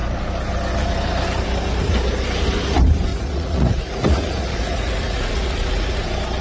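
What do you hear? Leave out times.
Hyundai Tucson ix turbo-diesel engine idling steadily, with about ten sharp clicks and knocks scattered over it.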